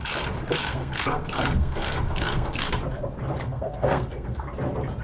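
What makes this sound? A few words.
ratchet wrench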